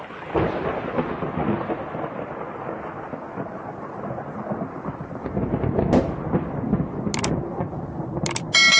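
Thunder rumbling, which starts suddenly and swells about five and a half seconds in. Near the end come a few sharp clicks, then a bright bell-like chime with ringing overtones.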